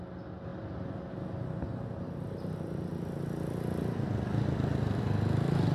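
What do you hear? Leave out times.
Large intercity coaches and other traffic passing close by, the engine and road noise swelling as each goes past.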